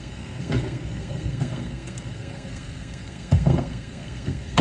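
Shrimp sizzling steadily in a stainless steel sauté pan on a gas burner. Metal clunks about three and a half seconds in, and a louder clank near the end, as a baking sheet of broiled eggplant is taken from the oven.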